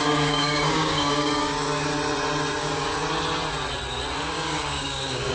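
Walkera Voyager 3 quadcopter's electric motors and propellers humming in flight, a stack of steady tones. The hum fades as the drone flies off, wavers in pitch about two-thirds of the way through, and grows louder again near the end as it comes back.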